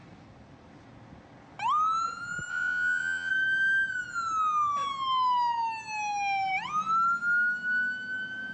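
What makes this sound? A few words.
fire truck siren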